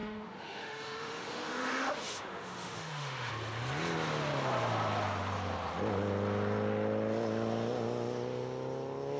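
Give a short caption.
A tuned, turbocharged Lancia Delta Integrale 16v engine at full throttle on track. The revs climb and drop again and again through upshifts, with a few sharp cracks at the shifts.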